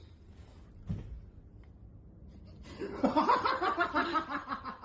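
A short soft thump about half a second in, then a person laughing hard and in quick bursts for the last two and a half seconds.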